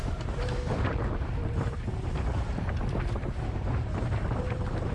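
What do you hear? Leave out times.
Heavy wind buffeting the microphone of a camera moving at riding speed: a steady rush with a deep rumble. Faint short notes sound underneath now and then.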